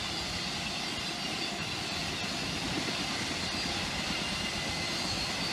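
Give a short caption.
Autorack freight cars rolling past at steady speed.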